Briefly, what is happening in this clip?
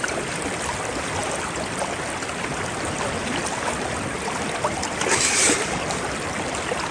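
Creek water running steadily through a metal sluice box.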